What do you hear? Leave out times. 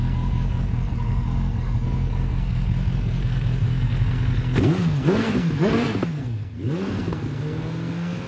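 Suzuki GSF1200 Bandit's inline-four engine idling steadily.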